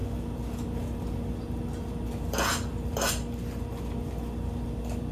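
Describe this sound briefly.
Mashed potato and parsley being mixed by hand in a stainless steel mixing bowl.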